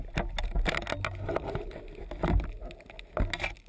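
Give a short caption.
Windsurfing heard from a camera on the rig: wind rumbling on the microphone, with irregular knocks and splashes as the board runs through the chop.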